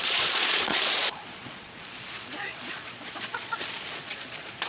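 Loud rustling crash of dry leaves as a German Shepherd charges past close by, cut off abruptly after about a second. Then quieter, with a few faint short chirping calls, and footsteps in dry leaves near the end.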